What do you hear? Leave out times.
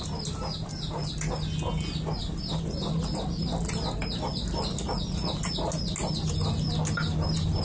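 Close-up mouth sounds of a person eating: chewing, smacking and small clicks.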